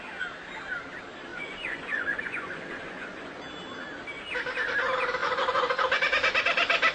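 Small birds chirping in short falling notes. About halfway in, a louder call takes over: a rapid pulsing with a steady pitch, growing louder toward the end.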